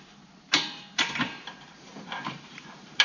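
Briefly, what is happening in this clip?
Metal tools clinking and knocking while a bolt is worked in under the ATV.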